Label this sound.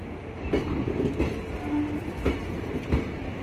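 train coaches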